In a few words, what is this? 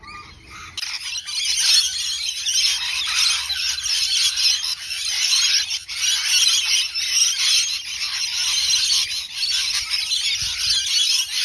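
lorikeet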